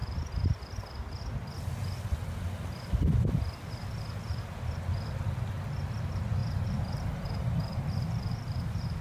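Insects chirping in a steady run of short, high pulses, a few each second. Low thumps about a second and a half and three seconds in, and a low steady rumble through the second half.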